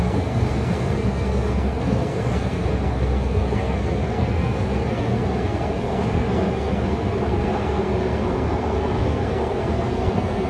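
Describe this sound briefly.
Rhaetian Railway electric passenger train running past on the Bernina line.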